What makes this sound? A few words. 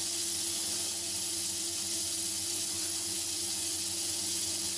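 lathe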